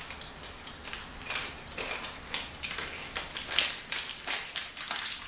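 Irregular small crackles and clicks from snacks being handled and eaten, with no regular rhythm.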